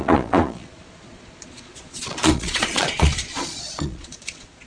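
Quick series of loud knocks on an interior door at the start, then irregular bumps and rustling from about two to four seconds in.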